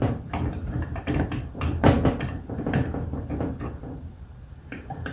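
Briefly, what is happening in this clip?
Allen key turning stainless cap screws that hold a one-shot lube pump against a sheet-steel cabinet: a run of small metallic clicks and scrapes.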